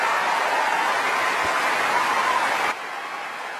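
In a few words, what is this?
applause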